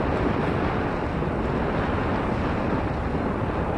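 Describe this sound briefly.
Wind rushing over the microphone on the open upper deck of a moving cable car.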